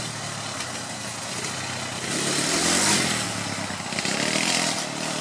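Quad bike's engine running off among the trees, revving so that its pitch rises and falls, loudest about two and a half seconds in and swelling again near the end.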